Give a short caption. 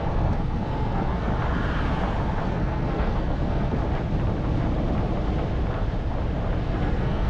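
Steady engine and road noise heard inside a lorry's cab while cruising at motorway speed.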